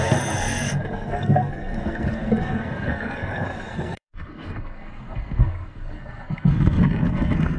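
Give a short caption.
Scuba regulator breathing heard underwater.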